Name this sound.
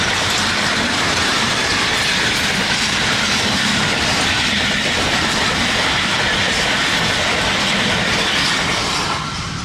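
train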